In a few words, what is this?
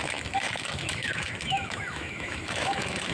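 rustling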